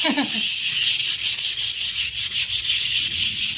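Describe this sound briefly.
Large metal kadhai (wok) being scrubbed by hand with water, a steady run of quick, repeated scraping strokes against the metal as it is scoured clean.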